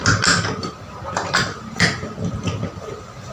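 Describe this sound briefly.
Plastic lotion bottle being opened and squeezed.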